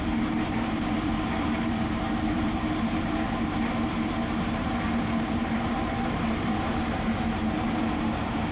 興港北街, Magong City - Ice making factory
In the fishing port, Ice making factory, Ice delivery to large fishing vessels
Zoom H2n MS+XY
Magong City, Penghu County, Taiwan, 23 October 2014, 08:59